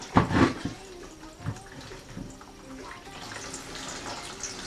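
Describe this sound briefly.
Hot melted beeswax and water running and dripping out of a cloth filter squeezed in a wooden press into a plastic bucket.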